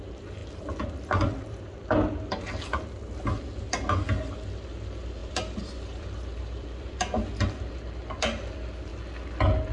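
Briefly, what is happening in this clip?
Wooden spoon stirring cooked rice into ground beef in a stainless steel pot: irregular scrapes and knocks of the spoon against the pot, over a faint steady sizzle.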